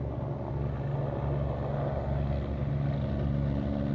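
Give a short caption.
Air ambulance helicopter flying in to land, its engine and rotor running steadily with a low pulsing rotor beat.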